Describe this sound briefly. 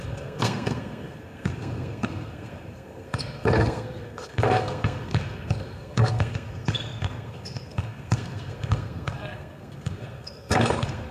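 Basketballs bouncing on a hardwood gym floor in irregular dribbles and bounces as players warm up, over indistinct crowd chatter in the large gym.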